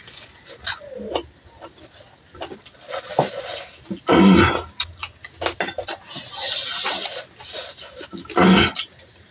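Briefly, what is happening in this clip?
Close-up eating sounds: chewing, lip smacks and wet sucking as meat is pulled off chicken bones by mouth.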